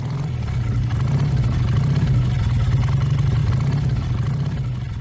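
An engine running steadily at idle, swelling in over the first second and fading out near the end.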